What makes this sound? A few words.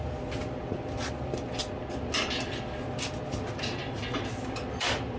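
tool handling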